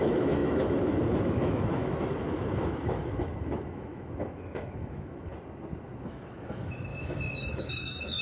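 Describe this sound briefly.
Metra bilevel commuter cars rolling past as the train pulls into the station: a loud rumble of wheels on rail that eases off, with a few clacks over rail joints.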